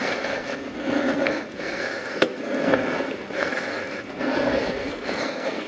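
Mountain bike rolling over a dirt singletrack, with the rider's hard, rhythmic breathing pulsing about one and a half times a second and a single sharp click about two and a half seconds in.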